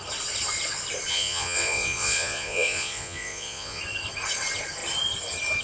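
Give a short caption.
Forest ambience of many short, high bird chirps and whistles with insects, over a steady hiss.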